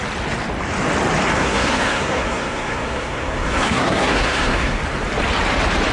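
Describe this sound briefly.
Small waves breaking and washing up a sandy beach.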